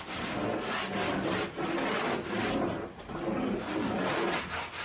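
Repeated rasping, scraping strokes of hand-tool work, uneven at about two strokes a second.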